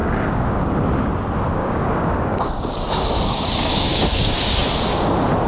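Surf kayak riding a breaking wave: loud, continuous rushing of whitewater mixed with wind buffeting the action camera's microphone. About two seconds in, a sharper hiss of spray thrown off the hull rises over the rush for a few seconds.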